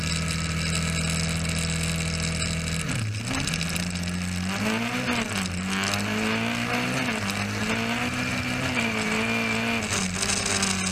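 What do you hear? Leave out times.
Small race car's engine heard from inside its caged cabin.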